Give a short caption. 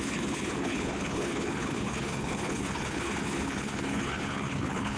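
Single-turbine AS350 Écureuil helicopter running on the ground with its rotors turning: a steady rotor beat under a constant high turbine whine.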